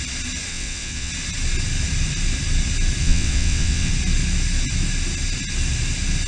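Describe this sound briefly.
DMG Mori DMU 65 monoBLOCK five-axis machining centre running with the tool clear of the aluminium workpiece: a steady hiss with faint high tones over an uneven low rumble, with no cutting heard.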